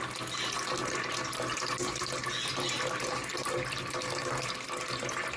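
Tap water running in a steady stream into a large aluminium pot already partly full, splashing and bubbling on the water's surface.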